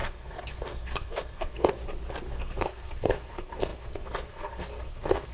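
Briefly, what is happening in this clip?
Close-miked chewing of a mouthful of abalone mulhoe, cold soup with raw abalone, noodles and vegetables: dense, irregular wet clicks and crunches with no break.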